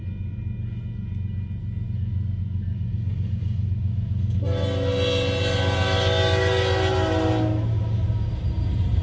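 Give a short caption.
Union Pacific freight diesel locomotives approaching and passing a grade crossing, sounding the air horn.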